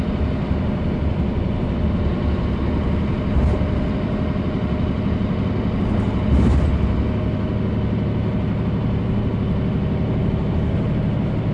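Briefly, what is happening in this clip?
A 2005 Mitsubishi Fuso Aerostar PJ-MP35JM city bus running along the road, heard from inside the cabin.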